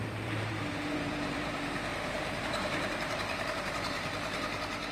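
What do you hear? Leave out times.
Steady engine and machinery noise, with a low engine hum that comes and goes several times.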